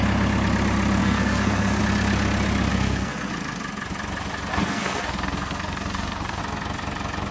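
David Brown tractor engine running steadily close by, its low hum dropping to a quieter level a little over two and a half seconds in. A single short knock near the middle.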